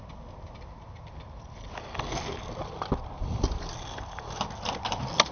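Irregular sharp clicks and knocks with some scraping, starting about one and a half seconds in, over a steady low rumble.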